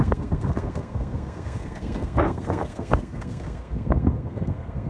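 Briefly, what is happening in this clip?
Wind buffeting the microphone of a camera carried on a moving bicycle: a low, rumbling rush that swells and eases in gusts.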